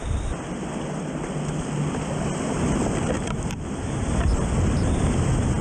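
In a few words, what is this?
whitewater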